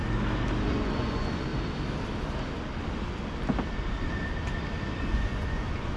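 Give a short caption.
A train rumbling steadily across a steel railway bridge.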